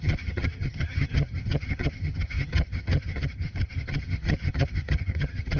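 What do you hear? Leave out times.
A trail runner's footfalls on a leaf-strewn forest dirt path.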